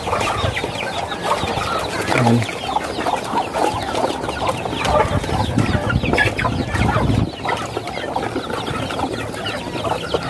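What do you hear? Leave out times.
Backyard flock of native chickens clucking: many short, irregular clucks overlapping throughout.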